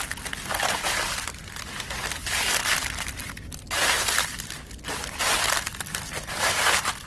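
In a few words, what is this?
footsteps on leaves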